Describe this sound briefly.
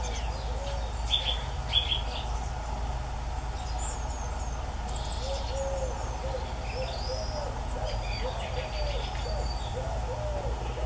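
Small songbirds chirping and calling in many short, high notes.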